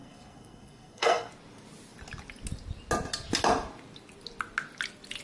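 Raw chicken pieces lifted by hand out of water in a glass bowl: splashing, sloshing and dripping, with a sharp knock about a second in and a burst of wet splashes around the middle.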